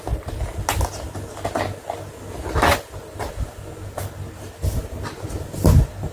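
Plastic toy-packaging bag being handled and flexed by hand, giving scattered crinkles and sharp crackles. The loudest crackle comes about two and a half seconds in, and another strong one about five and a half seconds in.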